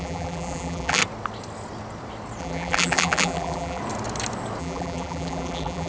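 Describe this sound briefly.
Camera shutter firing in bursts: a single click.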